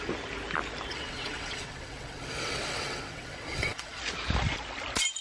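A man chugging beer from a glass bottle, breathing hard through his nose between gulps. Some rustling movement follows, then a single sharp click near the end.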